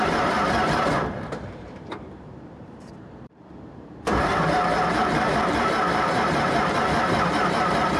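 Massey-Ferguson 300 combine engine being cranked on a cold-start attempt. The cranking dies away about a second in, leaving a short lull with a couple of clicks, then starts again abruptly about three seconds later.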